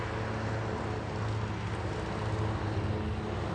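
Steady outdoor background noise: a low hum under a broad rushing sound, typical of distant road traffic.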